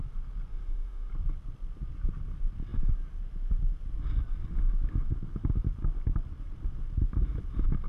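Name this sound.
camera handling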